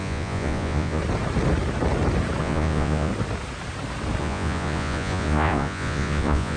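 Storm wind rumbling heavily over the microphone, with rain and a few sharper gusts or splashes near the end.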